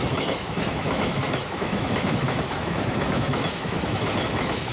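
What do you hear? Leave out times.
JR Freight container train passing close by.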